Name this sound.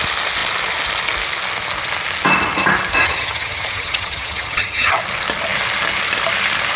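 frying food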